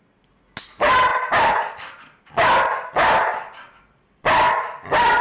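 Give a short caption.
Yellow Labrador retriever barking repeatedly. The loud, short barks come mostly in pairs or threes.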